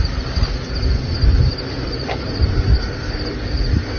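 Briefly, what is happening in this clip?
Wind buffeting the microphone in low, uneven gusts, with insects trilling steadily and faintly in the background.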